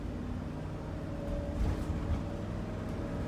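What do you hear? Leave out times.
Chevrolet 3500 Girardin mini school bus driving past.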